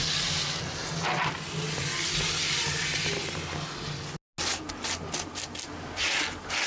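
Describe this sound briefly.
A scouring sponge rubbed in strokes over fresh cement mortar, float-finishing the render on a concrete window reveal.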